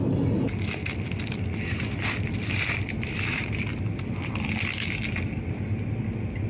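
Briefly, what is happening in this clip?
Plastic film wrapper of a triangle kimbap crinkling and crackling as it is pulled open by hand, in a rapid irregular run of crinkles.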